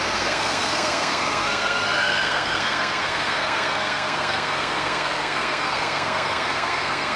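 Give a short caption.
UK emergency vehicle siren wailing in slow rising and falling sweeps over traffic noise.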